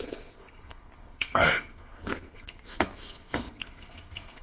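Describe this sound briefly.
Close-miked eating sounds: a person chewing and slurping mouthfuls of kimchi jjigae.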